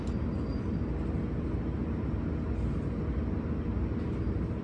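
Steady low diesel engine hum and rumble of JR Hokkaido H100 series DECMO diesel-electric railcars, heard from inside the cabin while the train stands at the station and a second H100 draws in on the next track.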